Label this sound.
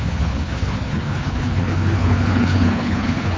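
vehicle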